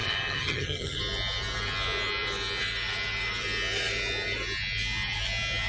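Braun BT5265 beard trimmer running with a steady electric buzz as it is pushed through long hair on the scalp.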